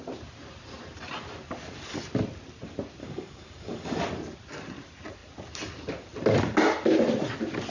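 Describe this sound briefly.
A large sheet of brown paper being cut and handled on a table: scattered snips, taps and rustles.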